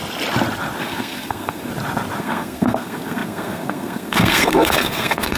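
Close handling noise as a small grouper is unhooked by gloved hands: a single knock about three seconds in, then a loud rapid run of scraping and rustling from about four and a half seconds to the end, over a faint steady wash of shallow water.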